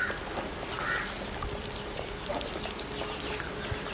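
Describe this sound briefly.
Birds calling.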